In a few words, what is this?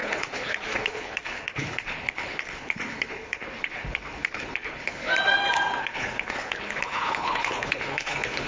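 table tennis ball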